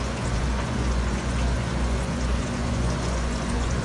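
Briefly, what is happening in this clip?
Coated shrimp deep-frying in oil in a wok: a steady sizzle.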